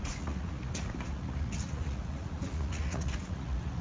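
Footsteps on wooden decking: irregular light knocks, roughly one to two a second, over a steady low hum.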